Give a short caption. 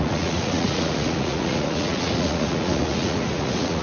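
Chalkboard eraser scrubbed back and forth over a chalkboard, wiping off chalk writing in a continuous run of quick rubbing strokes.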